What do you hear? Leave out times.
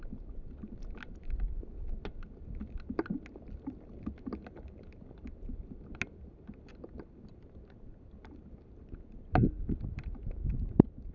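An animal moving in a shallow water hole.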